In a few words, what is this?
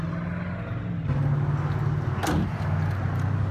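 tailgate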